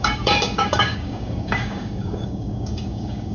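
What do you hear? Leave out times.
Kitchen utensils clinking and knocking against a stainless steel mixing bowl and sieve while oat flour is sifted.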